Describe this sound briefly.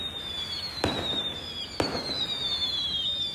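Fireworks going off.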